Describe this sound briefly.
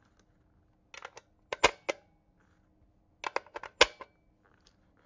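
Metal clicks and clacks from the mechanism of an old submachine gun being handled and worked by hand: a string of sharp single and doubled clicks at uneven intervals, over a faint steady hum.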